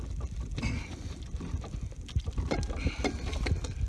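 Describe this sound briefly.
Irregular metallic clicks and knocks as a hand works at a rusty old starter motor's terminal connections and cables, over a low steady rumble.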